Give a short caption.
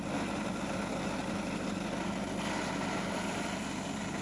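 JCB backhoe loader's diesel engine running steadily as the backhoe arm digs and dumps in a gravel trench.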